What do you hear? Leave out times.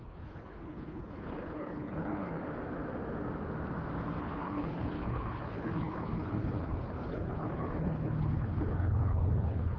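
Road traffic: motor vehicles' engines and tyres passing, swelling and fading several times.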